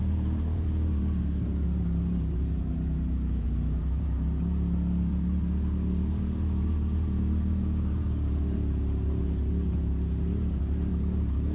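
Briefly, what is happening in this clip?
Polaris RZR side-by-side's engine running at low trail speed, heard from on board.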